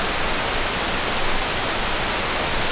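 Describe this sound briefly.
Steady, loud rush of flowing water.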